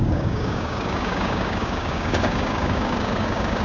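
Steady low rumble of road-vehicle noise, with a few faint clicks.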